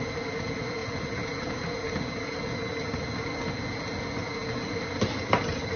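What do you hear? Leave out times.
KitchenAid Classic stand mixer running with a steady hum.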